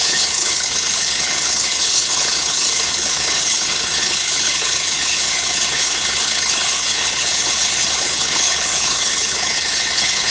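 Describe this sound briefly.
Truck-mounted borehole drilling rig drilling with compressed air: a loud, steady hiss and rattle as dust and cuttings blast from the hole, without a break.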